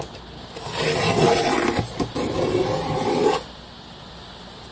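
Masking tape and paper being peeled off a cylinder head's intake port: a continuous ripping noise about three seconds long, starting about half a second in, after a couple of small clicks.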